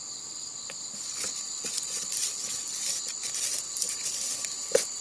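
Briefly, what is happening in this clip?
Steady insect chorus, droning at several high pitches together.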